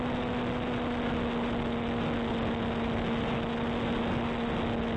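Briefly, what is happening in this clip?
Axi brushless electric motor and APC 10x5 propeller of an RC aerobatic plane, heard through the onboard camera's microphone under heavy wind rush.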